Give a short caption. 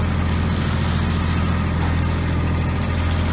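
Boat engine running steadily with an even low hum.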